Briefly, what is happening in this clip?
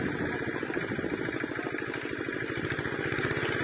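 A small engine running steadily with a fast, even chug.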